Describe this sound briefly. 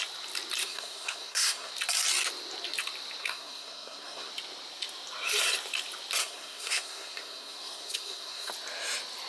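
Close-up eating sounds: wet chewing, lip smacks and squelches from a mouthful of rice and greens, coming in short irregular bursts over a faint steady high tone.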